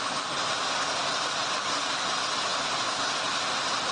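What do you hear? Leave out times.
Heavy rain mixed with hail pouring down, a loud, steady hiss that does not let up.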